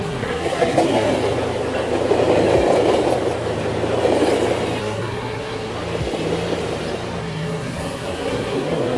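A train rolling on rails, its rumble swelling to a peak about two and a half to four and a half seconds in and then easing off, over a low steady drone.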